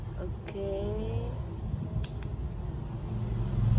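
A low, steady background rumble, with a woman's short hummed vocal sound about a second in and two small clicks a little past the halfway point.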